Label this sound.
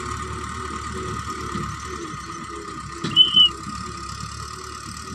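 tractor engine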